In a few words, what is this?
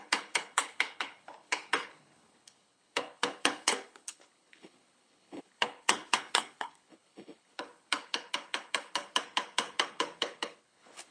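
wood rasp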